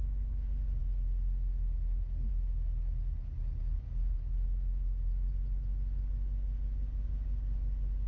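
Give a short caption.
International Scout engine idling steadily at about 750 rpm, fully warmed up, heard from inside the cab.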